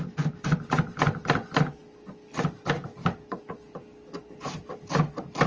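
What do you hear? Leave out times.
Chef's knife slicing banana blossom on a cutting board.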